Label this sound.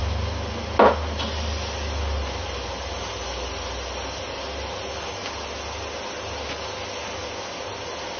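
gas hiss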